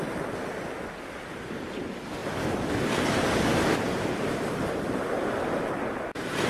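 Sea surf and wind rushing over the microphone, a steady noisy roar that starts abruptly and swells about two and a half seconds in. It drops out for an instant near seven seconds.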